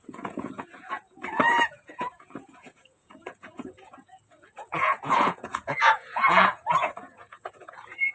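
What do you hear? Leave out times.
A flock of domestic geese feeding from a plastic bowl of grain: rapid clattering and nibbling of many bills in the grain, coming in bursts, with occasional short goose calls.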